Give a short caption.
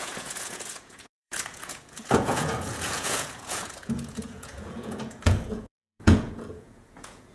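Aluminium foil crinkling and rustling as a foil-wrapped dish is handled and pulled from an oven, with clattering of the tray.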